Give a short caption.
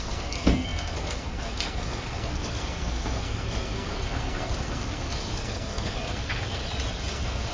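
A flock of pigeons feeding at a tray of grain, pecking and shuffling against a steady low rumble.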